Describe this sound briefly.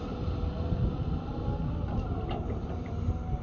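Cat 320 hydraulic excavator working: its diesel engine and hydraulics run steadily under load while the steel bucket digs through dirt and stones, with a few sharp knocks and scrapes from the bucket on rock.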